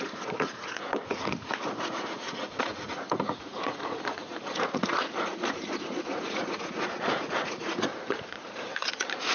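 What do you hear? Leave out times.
Clay bar being rubbed over car paintwork around the rear bumper and boot opening: irregular rubbing and scraping with scattered small clicks.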